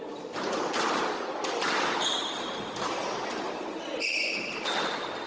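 A squash rally: the ball struck by rackets and hitting the walls with sharp, echoing smacks, several of them, and rubber-soled court shoes squeaking briefly on the wooden floor twice.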